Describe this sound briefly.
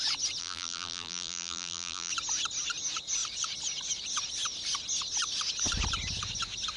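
Long-tailed shrike nestlings begging.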